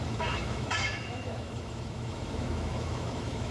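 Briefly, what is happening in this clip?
Steady low machinery hum in a ceramic factory's clay section.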